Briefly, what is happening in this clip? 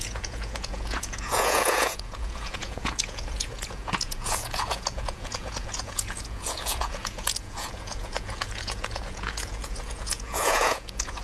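Close-up eating sounds of noodles in broth.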